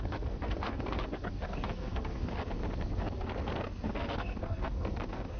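Wind buffeting the microphone over the steady low rumble of a small ferry under way, with water splashing and rushing along the hull.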